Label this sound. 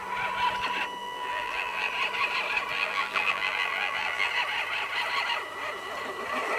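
RC car motor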